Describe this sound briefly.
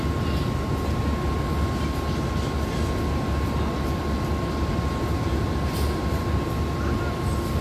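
A stationary diesel-hauled express train idling at the platform: a steady low diesel rumble with a constant high-pitched whine over it.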